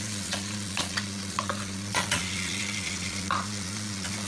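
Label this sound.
frying pan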